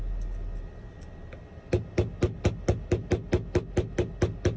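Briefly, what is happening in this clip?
Shattered iPhone 11 back glass being chipped off the frame with a metal tool: scattered sharp clicks.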